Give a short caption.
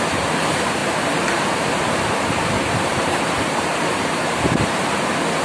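Steady hiss of room noise.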